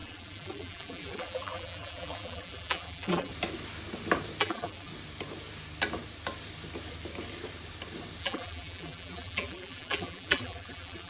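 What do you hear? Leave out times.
Diced potato and carrot sizzling in a non-stick frying pan.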